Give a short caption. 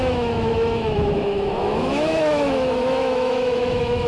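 Brushless motors and propellers of a small FPV racing quadcopter, heard through its onboard camera, whining steadily with a pitch that rises and falls as the throttle changes.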